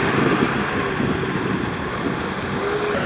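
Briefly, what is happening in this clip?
Diesel tractor engine running steadily under load as the tractor churns through a flooded, muddy rice paddy with a rotary tiller.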